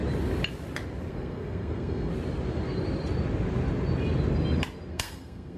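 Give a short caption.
A metal hammer knocks the handle of a small homemade chisel, made from an old drill bit, as it cuts a notch out of PVC pipe. The sharp knocks come in quick clusters of a few blows.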